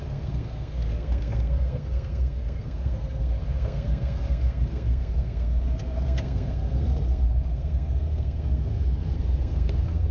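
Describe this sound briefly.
Car driving in heavy rain, heard from inside the cabin: a steady low engine and road rumble with the hiss of rain and wet tyres.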